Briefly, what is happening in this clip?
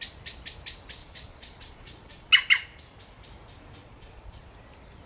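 A bird calling.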